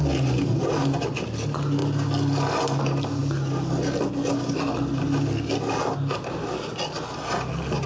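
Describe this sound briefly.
Steel recoil-starter spring of a Honda GX engine being coiled by hand into its plastic pulley: scattered small clicks and scrapes of the metal spring rubbing and snapping against the plastic.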